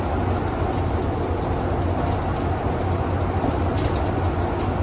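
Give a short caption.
Bus's Cummins ISBe185-30 diesel engine running steadily, with a low hum and road noise.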